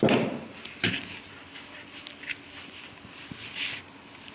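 Two knocks, a loud one just after the start and a smaller one about a second later, then soft rubbing and squishing as a bare hand kneads soft butter into icing sugar in a plastic bowl.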